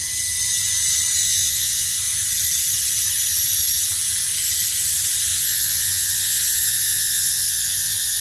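Small electric gearmotor of a 3D-printed rover's steering system whining steadily under load as it swivels the front wheel across carpet.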